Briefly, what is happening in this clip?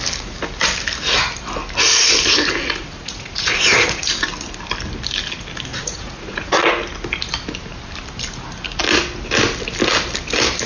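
Wet mouth sounds of eating braised pig's trotters: chewing and smacking on sticky skin and meat, heard as irregular clicks and short bursts, with gloved hands tearing the meat apart.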